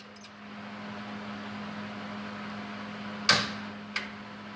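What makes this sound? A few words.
welder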